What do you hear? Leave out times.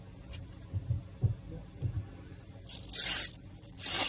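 Hands working on a plastic-plate servo mechanism: faint clicks of small plastic parts being handled.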